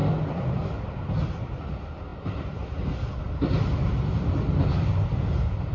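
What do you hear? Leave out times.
A JR Hokkaido 721 series electric train running, heard from inside the car: a steady low rumble with a few sharp clacks from the wheels on the track.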